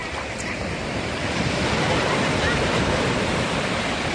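Sea surf breaking and washing up the sand at the water's edge: a steady rushing hiss that swells over the first two seconds and then holds.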